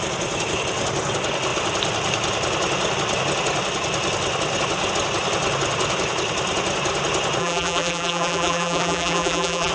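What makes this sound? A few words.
motorcycle engine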